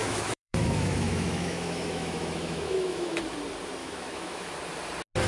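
Tour boat's engine running steadily, heard on board as a low hum, becoming quieter about two and a half seconds in. The sound cuts out completely twice for a moment.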